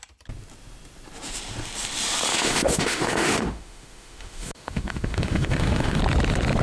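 Pages of a comic book riffled quickly, a fast crackling flutter of paper, in two runs: the first building over the first few seconds, the second starting a little under five seconds in.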